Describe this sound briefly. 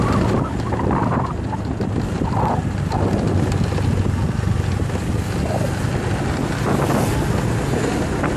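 Wind buffeting the microphone over the running noise of a moving vehicle, as heard while riding along a road.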